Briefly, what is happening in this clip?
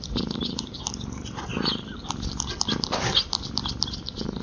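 Close-miked ferret chewing and licking coconut, with a run of wet mouth clicks and smacks.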